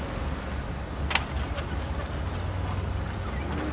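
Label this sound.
toy truck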